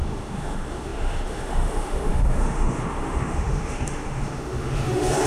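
Wind buffeting the microphone and road rumble while riding a bicycle. Near the end a motor vehicle comes up close, and its engine and tyre noise grow louder.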